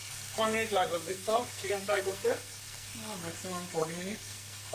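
Chicken drumsticks deep-frying in hot oil: a steady sizzle and bubbling while they are turned in the pan. A person's voice sounds over it in several short stretches.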